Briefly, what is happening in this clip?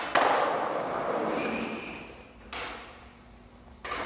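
Skateboard grinding a steel stair handrail, tried over and over: each go starts with sharp pops and knocks.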